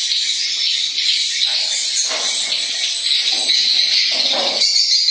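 Swiftlet calls: dense, continuous high chirping filling a swiftlet house's roosting room.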